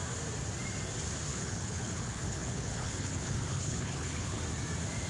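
Steady background din of a busy indoor play area: indistinct voices over a low, even hum, with no single sound standing out.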